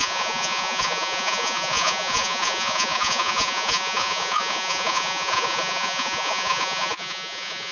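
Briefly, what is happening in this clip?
Irregular light metallic clicks and taps as a Tektro V-brake arm and its brake pad are adjusted with an Allen key.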